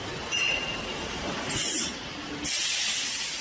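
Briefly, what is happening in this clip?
Conveyor-belt vacuum packing machine running with a steady hum, broken by about five sharp hisses of air.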